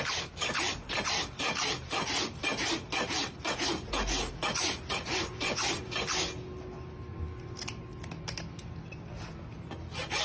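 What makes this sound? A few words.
hoof rasp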